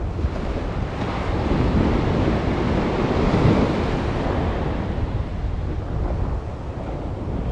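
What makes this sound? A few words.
ocean surf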